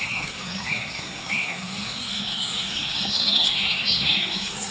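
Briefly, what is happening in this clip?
Red-breasted flycatcher singing.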